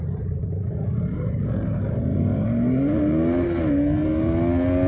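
KTM sport bike's engine riding through traffic: a low rumble at first, then from about halfway the engine note rises as the bike accelerates, dips briefly about four seconds in, and climbs again.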